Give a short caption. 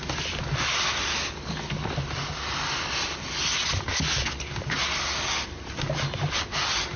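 Cloth rubbing and wiping across a sprayed plastic cutting mat, in irregular swishing strokes with a few sharper knocks.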